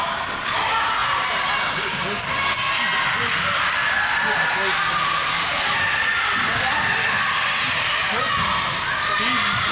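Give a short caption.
A basketball bouncing on a hardwood gym floor during play, with indistinct voices of players and spectators carrying in the large hall.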